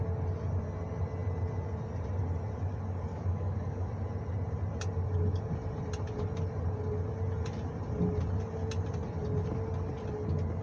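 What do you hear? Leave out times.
Engine and hydraulics of a John Deere 1910G forwarder running steadily during crane loading, heard from inside the cab: a low drone with a steady whine over it. Now and then a sharp knock or clatter, typical of logs and the grapple.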